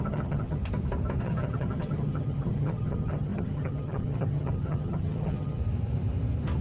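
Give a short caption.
Excavator's diesel engine running steadily while the machine works.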